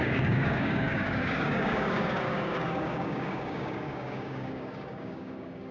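Jet aircraft passing overhead: a loud engine roar that fades away over the seconds, with a whine sliding down in pitch as it recedes.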